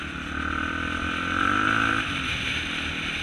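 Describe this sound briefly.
ATV engine being ridden, revving up and easing off several times.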